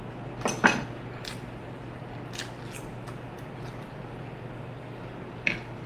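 Steel knife and fork cutting steak on a wooden cutting board: a few separate sharp clicks and scrapes of cutlery, the loudest about half a second in.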